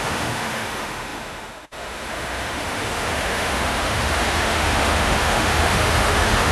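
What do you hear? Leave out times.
Steady rushing of a swollen, muddy river running high after heavy rains.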